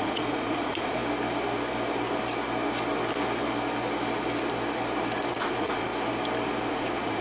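Scattered faint metallic clicks and ticks of small lock pins and tools being handled as the pins are pulled from a pin-in-pin lock cylinder, over a steady low hum.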